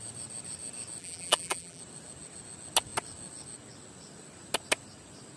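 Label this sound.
clicks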